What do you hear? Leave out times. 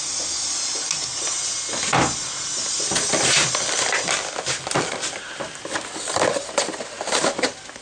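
Hands handling a toy in a clear plastic blister pack: scattered clicks and taps on the plastic.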